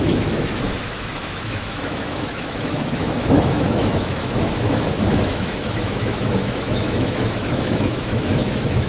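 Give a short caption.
Steady rain falling, with low rolling thunder that swells and fades several times.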